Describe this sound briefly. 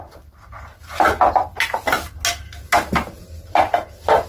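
Hard plastic toy pieces knocking and clattering in a scattered series of sharp clicks as a plastic ball-drop tower is handled and pulled apart.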